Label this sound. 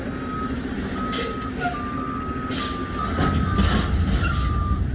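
backup alarm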